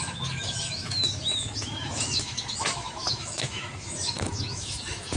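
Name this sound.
broom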